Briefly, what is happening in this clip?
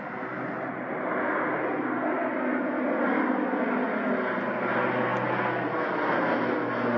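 A fixed-wing aircraft's engines growing steadily louder as the plane approaches and passes.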